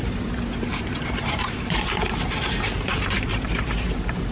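A person quietly chewing a mouthful of crispy fried chicken sandwich, with a few sharp little clicks about two seconds in.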